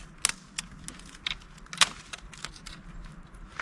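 Small dry twigs snapped by hand as kindling for a campfire: a series of sharp, irregular cracks, the loudest about half a second and two seconds in.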